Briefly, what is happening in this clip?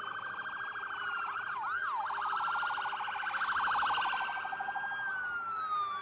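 Several emergency-vehicle sirens sound together, slow wails overlapping with fast yelping bursts.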